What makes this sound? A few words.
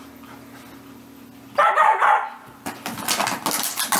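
dog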